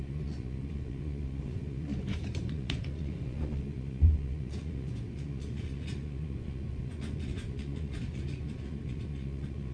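Steady low rumble with a hum, scattered faint clicks, and one dull thump about four seconds in.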